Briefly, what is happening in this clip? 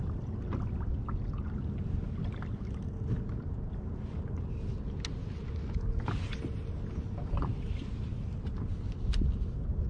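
Steady low rumble of wind and water noise on a kayak at sea.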